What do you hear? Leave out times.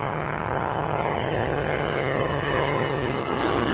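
Jet engines of a Boeing 747-8 (four General Electric GEnx-2B turbofans) running up to takeoff thrust. The roar grows steadily louder, with tones that sweep slowly downward.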